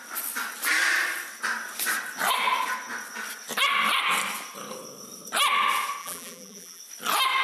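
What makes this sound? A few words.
puppy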